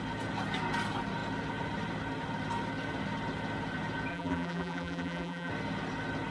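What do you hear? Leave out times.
John Deere 5055D tractor's three-cylinder diesel engine running steadily under load, driving a John Deere 348 square baler. A constant drone with a steady high whine and a few faint knocks.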